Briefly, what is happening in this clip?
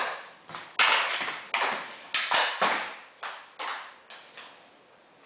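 Reebok hockey stick knocking a street-hockey ball about on a tiled floor while stickhandling: a quick run of sharp clacks and taps that echo in the hard-walled room.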